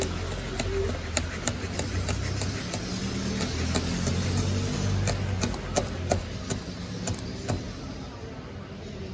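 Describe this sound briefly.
Kitchen knife chopping a red chili on a plastic cutting board.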